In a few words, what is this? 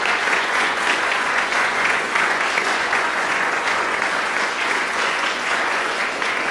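applause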